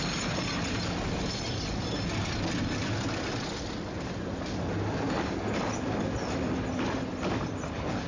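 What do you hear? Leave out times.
KTM-5 (71-605) tram passing close and pulling away on worn street track, its steel wheels rumbling and clattering over the rails.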